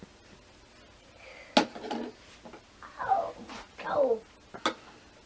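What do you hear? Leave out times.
A few sharp clicks of plastic toy tea-set pieces being handled.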